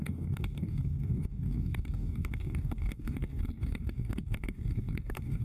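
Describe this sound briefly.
Mountain bike rolling over a gravel dirt road, picked up by a camera mounted on the bike: a steady low rumble of wind on the microphone and tyre noise.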